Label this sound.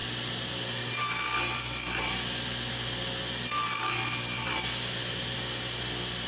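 table saw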